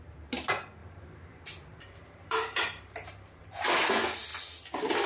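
Kitchen clatter: a few light knocks of dishes and utensils, then a louder clatter about three and a half seconds in as washed garlic is dropped, with another short clatter near the end.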